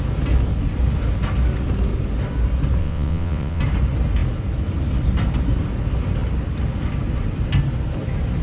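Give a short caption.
Auto chair, a rail-guided ride chair, running along its track, heard on board: a steady low rumble with scattered light clicks and knocks.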